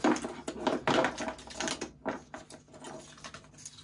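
Paper wrap and a coiled power cable being handled and pulled apart, rustling and crinkling in quick irregular bursts, loudest in the first second or so.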